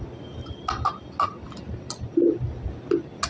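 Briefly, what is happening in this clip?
Biting and chewing a chunk of water-soaked grey stone, softened because it was too hard to crunch dry.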